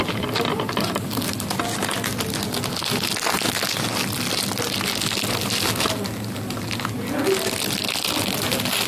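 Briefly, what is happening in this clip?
Plastic wrapping on a boxed movie crinkling and tearing as it is worked open by hand, in irregular rustling bursts.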